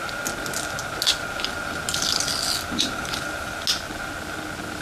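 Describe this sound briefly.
Stencil vinyl being weeded with a weeding hook: scattered small clicks and ticks as the hook picks at the cut letters, and a few short crinkling, peeling stretches as pieces of vinyl are pulled off the backing sheet.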